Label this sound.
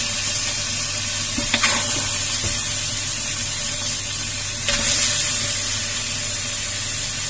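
pot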